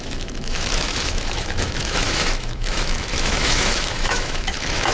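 Thin clear plastic bag crinkling and rustling as hands pull it open, with a few sharp crackles in the second half.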